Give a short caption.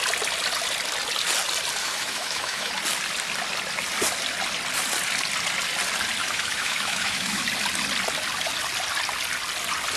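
Small forest brook trickling and splashing over rocks and stones, a steady light rush of water, with a few faint ticks now and then.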